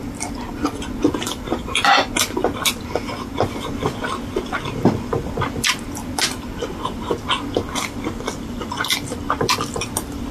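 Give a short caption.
Close-up eating sounds: chewing of rice and stew, with scattered sharp clicks of a fork and spoon against the plate.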